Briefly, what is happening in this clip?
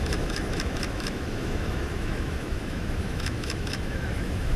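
Sony A6000 camera shutter firing in quick bursts.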